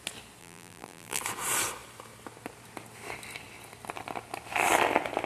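Newspaper rustling and crinkling, with small clicks of loose sago pearls being handled around a glued bottle. There are two louder rustles, about one and a half seconds in and about four and a half seconds in.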